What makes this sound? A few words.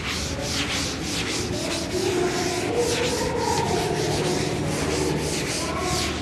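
blackboard eraser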